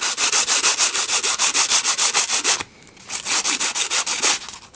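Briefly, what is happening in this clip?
Strip of sandpaper rubbed back and forth by hand over an oak knife handle, a quick rasping hiss of strokes that comes in several spells with short pauses between them.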